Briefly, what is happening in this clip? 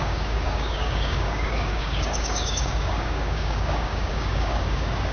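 Birds calling over a steady hiss.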